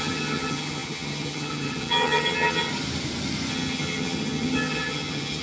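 Vehicle horns tooting in several short beeps, the loudest about two seconds in, over steady traffic noise from vehicles passing on a wet street.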